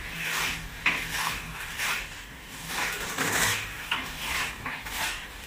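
Hand-cranked chaff cutter chopping fodder: a regular clacking of blade and gear strokes, about two a second.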